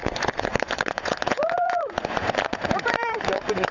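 Heavy rain, with drops striking the camera microphone as a dense, constant crackle. Over it a person gives one drawn-out shout about one and a half seconds in, and voices call out again near three seconds.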